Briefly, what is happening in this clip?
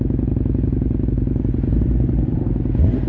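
Motorcycle and car engines running at low speed in slow traffic, revved hard in several short surges.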